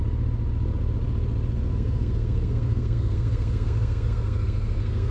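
Car on the move, a steady low engine and road rumble heard from inside the cabin.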